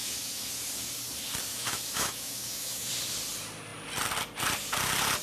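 Hand ratchet clicking while bolts on a Ford AOD transmission's extension housing are snugged down: a few single clicks about one and a half seconds in, then short runs of rapid clicking near the end, over a steady background hiss.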